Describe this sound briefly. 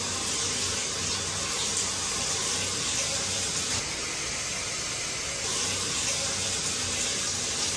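Water running steadily from a rain shower head and a bathroom sink tap, an even hiss.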